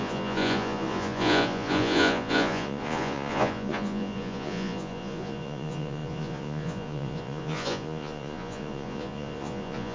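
NGT8 tram running slowly on its tracks, heard from on board: a run of clattering knocks about a half to three and a half seconds in, then a steady low hum.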